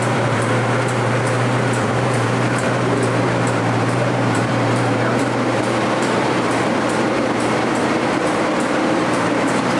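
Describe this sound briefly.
Sandingmaster dual-head wide belt sander running under power, a loud, steady machine hum from its three-phase head motors and feed belt.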